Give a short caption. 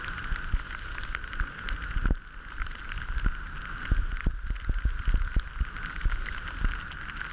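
Wind buffeting the microphone and skis scraping and chattering over snow during a fast downhill run.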